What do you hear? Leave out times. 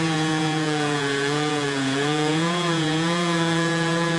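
Small two-stroke saw engine of a cart-mounted log saw running at high revs while cutting through a log. Its pitch wavers and dips under load.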